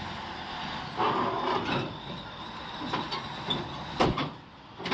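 Caterpillar crawler bulldozer's diesel engine working hard while its steel tracks clank and knock on a trailer deck, with two loud metallic bangs about four and five seconds in.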